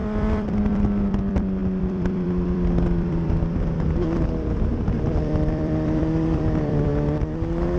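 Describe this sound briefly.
Sport motorcycle engine heard at speed on a race track, its note climbing and dropping several times as the rider works the throttle.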